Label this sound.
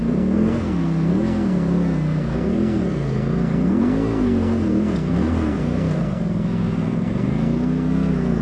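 UTV engine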